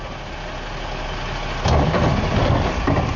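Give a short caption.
Peterbilt 320 garbage truck with a DaDee Scorpion automated side-loader, running at the curb while its arm grabs a cart, lifts and dumps it, and sets it back down. The dump brings repeated clunks and bangs of the cart and arm over the engine.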